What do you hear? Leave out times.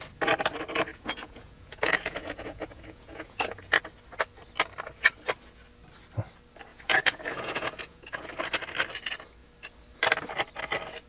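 Hands taking apart a small metal HP instrument case: irregular clicks, taps and scrapes of the sheet-metal panels and frame being handled.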